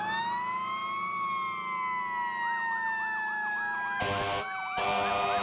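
Fire engine sirens: one long slow wail rising and falling, joined about halfway by a second siren yelping rapidly up and down, with two short horn blasts near the end.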